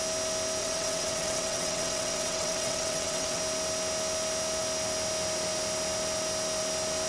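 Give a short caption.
Blade 300 X RC helicopter's electric motor and rotor whining at a steady pitch, heard loud and close from its onboard camera.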